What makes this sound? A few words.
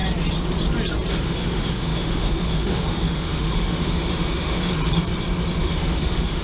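brazing torch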